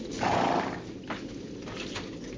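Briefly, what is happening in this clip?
A horse being led on foot, its hooves clopping on a dirt floor.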